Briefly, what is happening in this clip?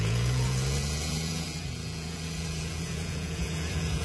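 Two tractor diesel engines, a John Deere 5050 D and a New Holland 3630, running hard under full load while pulling against each other in a tug-of-war.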